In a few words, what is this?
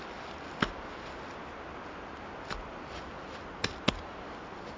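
wind noise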